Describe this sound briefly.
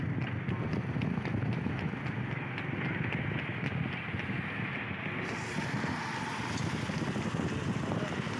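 A trotting horse's hooves clip-clopping on the road, mixed with a steady low rumble of vehicle engines running alongside.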